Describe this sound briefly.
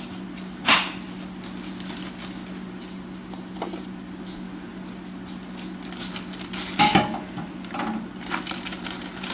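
Kitchen work sounds: scattered crinkling and light clatter with about four sharp knocks, over a steady low hum.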